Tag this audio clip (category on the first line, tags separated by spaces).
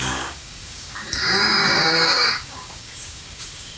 Sound effects > Human sounds and actions
bedroom breathing human male man night rest sleep sleeping snore snoring voice